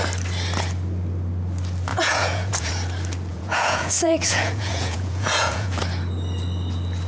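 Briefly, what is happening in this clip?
A woman breathing hard from exertion during burpees.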